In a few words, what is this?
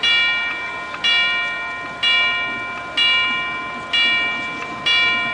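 chimes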